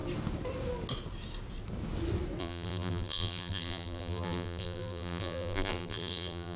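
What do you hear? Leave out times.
Metal skewer clinking and scraping against a cast-iron ponganalu (paniyaram) pan as the fried dumplings are lifted out onto a plate: a few scattered sharp clinks over a quiet background.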